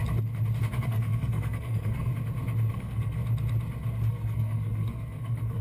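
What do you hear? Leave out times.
BMW M3 race car's engine heard from inside the stripped, roll-caged cabin, running steadily at low revs as the car rolls slowly along.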